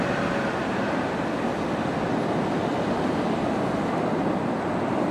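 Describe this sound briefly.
Bombardier R62A subway train coming around a curve on elevated track and pulling into the station. The steel wheels rumble and clatter steadily on the rails, growing a little louder as the train nears.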